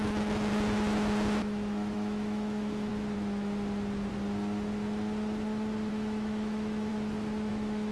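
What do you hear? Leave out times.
Motorcycle engine holding steady high revs at speed, under a heavy rush of wind noise.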